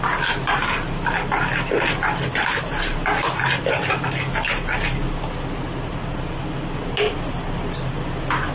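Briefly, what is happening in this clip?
Metal spoon stirring batter in a glass bowl, clinking and scraping against the glass.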